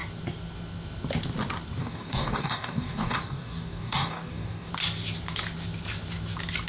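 Metal clicks and clacks of a Sar Arms B6P pistol being field-stripped by hand: the slide stop is pushed out and the slide worked off the frame. Three sharper clacks stand out among lighter ticks.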